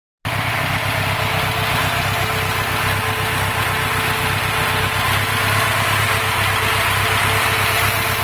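Turbocharged Mitsubishi DOHC 16-valve four-cylinder engine with a newly fitted Holset HX40 turbo idling steadily, cutting in abruptly about half a second in. It is on its first run and idling a little rich.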